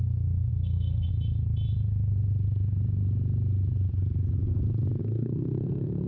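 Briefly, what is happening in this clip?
A vehicle engine running close by, its pitch repeatedly rising and falling as it speeds up and slows down.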